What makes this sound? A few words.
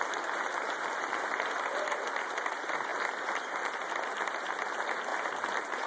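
applause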